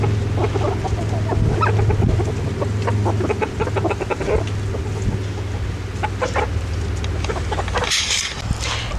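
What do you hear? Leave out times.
A small flock of chickens, silkies among them, clucking softly as they forage, with scattered short clicks. A steady low hum runs underneath.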